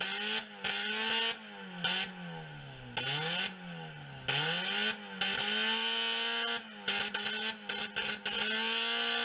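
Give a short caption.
Citroën AX engine being thrashed while the car sits stationary, held flat out at very high revs for long stretches. The revs repeatedly drop to about half and climb back up, with a harsh, choppy edge at full revs.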